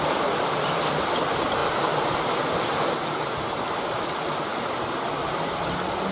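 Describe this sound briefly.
Steady rushing of water cascading over rocks in a small stream.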